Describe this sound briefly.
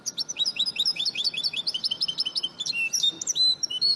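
Goldfinch × canary hybrid (goldfinch mule) singing.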